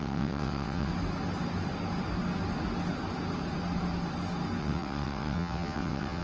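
A steady low hum with a constant hiss, unchanging throughout, like a motor running in the room.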